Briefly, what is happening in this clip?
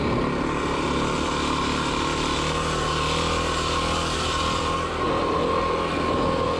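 Kawasaki KLX300 dirt bike's single-cylinder four-stroke engine running steadily under way.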